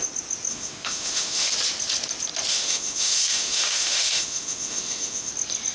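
Soft rustling and scuffing noises in several short bursts, over a faint high-pitched pulsing of about five beats a second.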